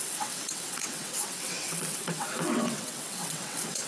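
A handful of faint, sharp clicks and taps from wooden pencils being handled and bound into a cross with rubber bands.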